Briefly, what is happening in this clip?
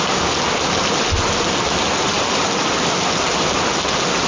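Thunderstorm.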